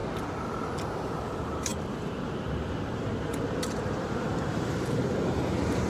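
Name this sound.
traffic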